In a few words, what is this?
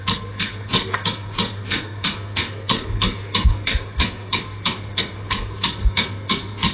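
ticking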